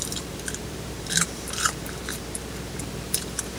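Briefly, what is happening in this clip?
Biting into and chewing a thin, crisp sheet of dried roasted seaweed.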